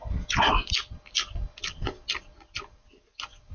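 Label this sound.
chewing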